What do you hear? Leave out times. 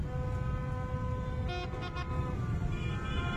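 Many horns honking at once in overlapping held tones, over the low rumble of a crowd of motorbike engines.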